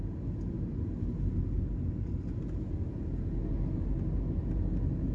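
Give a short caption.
Steady road and engine rumble of a moving car, heard from inside the cabin.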